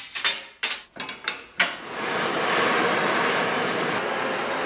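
Aluminium C-channel pieces and clamps clanking and clicking as they are set on a steel plate, a quick run of sharp metal knocks. About two seconds in, a handheld gas torch is lit and hisses steadily, heating the aluminium for brazing.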